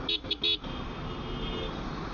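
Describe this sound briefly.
Yamaha R15 V4's single-cylinder engine running with road noise while riding through city traffic, with vehicle horns honking.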